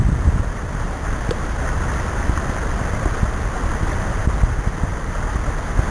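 Shallow creek water running steadily over rocks, with a few soft low thumps.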